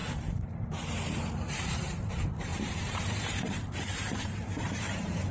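Plastic bag rustling and crinkling as it is handled right against the microphone, in an uneven hiss with a few light handling knocks.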